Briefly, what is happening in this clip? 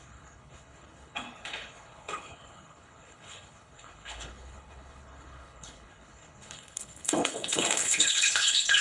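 Kitchen clatter of dishes and utensils, scattered clinks and knocks.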